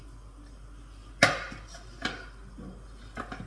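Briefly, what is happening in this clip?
Kitchen clatter of a plate and a fork.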